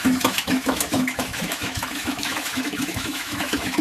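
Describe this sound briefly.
Distilled white vinegar poured from a gallon jug into a plastic 5-gallon bucket: a steady, continuous splashing pour, filling the bucket for a tankless water heater descaling flush.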